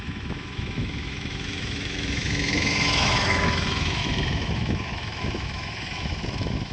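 Wind buffeting the microphone with a steady low rumble, while a motor vehicle passes, its sound swelling to a peak about three and a half seconds in and then fading.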